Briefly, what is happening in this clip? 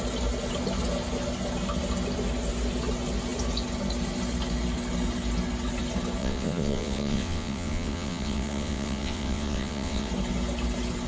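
Aquarium filter running: a steady trickle and splash of water from the filter return into the tank, over a constant low hum.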